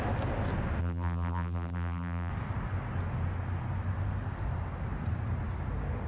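Steady low outdoor rumble with a soft hiss over it, no single event standing out.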